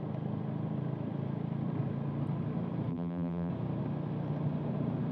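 Motorcycle engine running steadily while riding along a dirt road, a constant low hum under an even rushing noise.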